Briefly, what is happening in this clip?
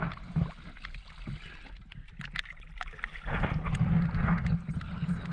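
Seawater sloshing and splashing around a camera held at the surface against a boat hull, in uneven surges.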